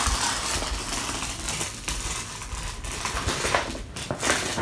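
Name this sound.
wrapping paper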